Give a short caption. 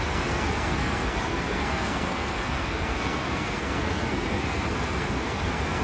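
Black Sea waves breaking and washing against the shore, a steady rushing noise.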